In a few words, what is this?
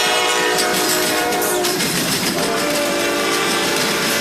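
freight train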